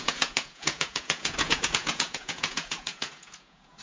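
A white Turkish tumbler pigeon, tossed into the air, takes off with rapid wing claps, about nine a second. They die away after about three and a half seconds as the bird flies off.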